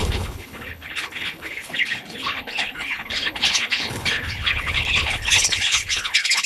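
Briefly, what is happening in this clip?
A flock of budgerigars chattering and squawking, with many short high chirps throughout and some wing flapping.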